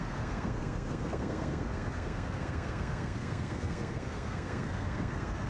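Honda VTR250 V-twin motorcycle cruising at a steady speed, its engine and road noise buried in steady wind rush on the microphone.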